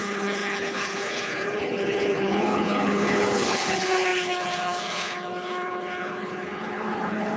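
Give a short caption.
Several 350cc two-stroke racing outboard engines running at high revs as the tunnel-hull race boats pass, more than one engine note at once, each rising and falling in pitch as the boats go by and throttle through the turns.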